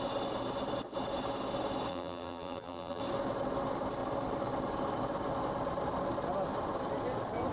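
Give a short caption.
Metal lathe running with a motorcycle wheel hub spinning in its chuck while a cutting tool bores the hub's welded aluminium bearing seat, trueing the oversized, loose bearing bore. A steady machine drone.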